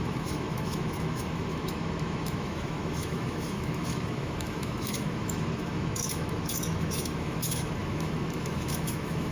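Small metallic clicks and ticks from an Allen key turning and seating in the screws of a steel distractor tool, loosening them, scattered over a steady low hum.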